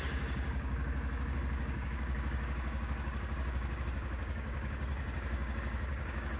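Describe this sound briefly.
Yamaha ATV engine started on the electric start and catching at once.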